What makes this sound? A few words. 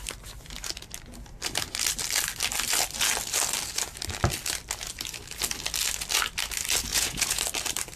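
foil wrapper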